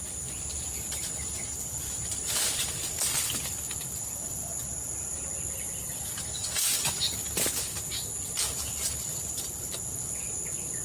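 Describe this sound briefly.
Steady, high-pitched drone of a chorus of insects, held at two pitches. It is crossed by a dozen or so irregular sharp clicks and knocks, and a couple of short faint chirps.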